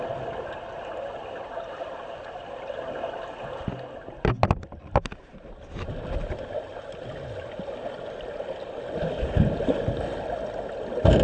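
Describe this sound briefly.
Muffled, steady rush of pool water heard through an underwater camera's housing.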